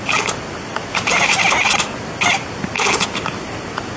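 A cat meowing: a few short calls and one longer call about a second in.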